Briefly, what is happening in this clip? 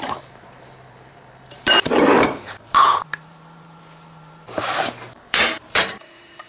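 Kitchen utensils clinking, scraping and stirring in glass bowls, heard as a string of short separate sounds.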